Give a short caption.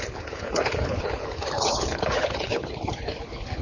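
Indistinct voices of people outdoors over a steady low rumble of vehicle and wind noise, with a few brief clinks and scrapes.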